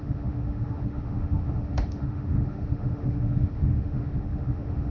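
Steady hum of a computer fan with a constant low tone, and a quick double click of a mouse button about two seconds in.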